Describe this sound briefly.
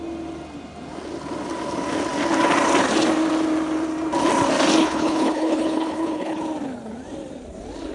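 Traxxas UDR RC truck's brushless motor on 6S whining as it drives through snow.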